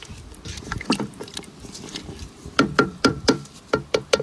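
Wooden spoon stirring a thick, chunky broth in a stainless steel pot, a wet sloshing scrape. Then about seven quick taps of the spoon on the pot's rim, four and then three, each ringing briefly.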